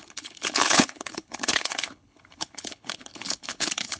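Foil wrapper of a Pokémon booster pack crinkling as it is pulled open and the cards are drawn out. The loudest rustle comes about a second in, with a short lull near the middle.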